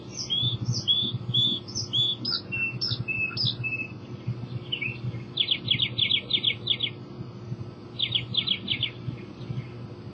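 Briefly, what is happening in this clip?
Songbirds singing: a quick run of about ten repeated two-note phrases.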